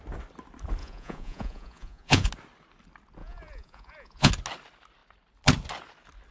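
Three shotgun shots fired in quick succession: the first about two seconds in, the second about two seconds later, the third just over a second after that.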